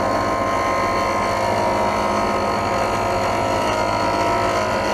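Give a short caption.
Wood lathe running with a steady hum while a half-inch bowl gouge makes one very slow, continuous cut across a spinning pine blank.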